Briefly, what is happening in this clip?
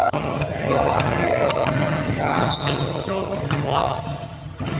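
Live basketball game sound in a large gym: a basketball bouncing on the hardwood court, mixed with indistinct shouts and calls from players. The hall gives it an echo.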